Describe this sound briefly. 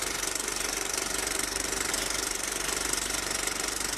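A steady, unchanging machine-like drone: a constant noisy rumble with a few held hum tones, no change in level.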